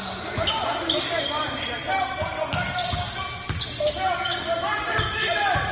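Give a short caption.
Basketball dribbled on a hardwood gym floor, with short high sneaker squeaks, under a steady hubbub of indistinct voices from spectators and players in the gymnasium.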